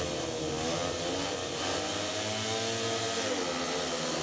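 Several speedway bikes' 500 cc single-cylinder methanol engines revving at the start line, their pitch rising and falling in the middle. They then accelerate hard away off the start near the end.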